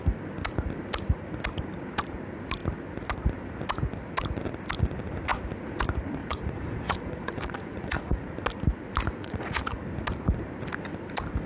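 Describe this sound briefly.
A cat eating from a glass bowl.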